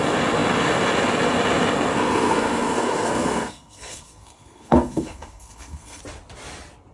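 Heat gun running, a steady blowing rush with a faint fan whine, switched off about three and a half seconds in. About a second later comes one sharp knock, the loudest moment, followed by a few light handling clicks.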